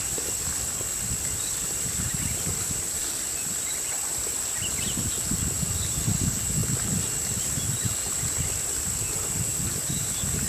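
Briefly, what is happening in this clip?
Evening chorus of insects, a steady high-pitched drone.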